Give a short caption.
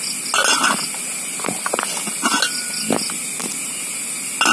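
Metal camping cook pot and its lid clinking as the lid is handled and set on, several sharp clinks spread through.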